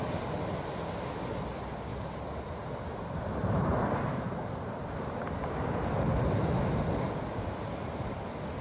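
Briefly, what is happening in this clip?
Small sea waves breaking on a pebble beach, with a continuous wash of water over the shingle. Four louder surges rise and fall as waves come in.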